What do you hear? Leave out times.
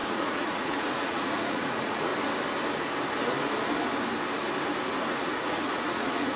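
UV flatbed printer running, its print-head carriage shuttling back and forth over a large plastic sheet.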